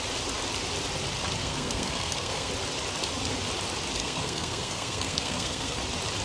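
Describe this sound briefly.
Steady rain falling, an even hiss with many small drops ticking here and there.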